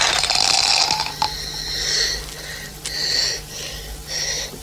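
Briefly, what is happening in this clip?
Glass marbles being trickled, a stereotyped play.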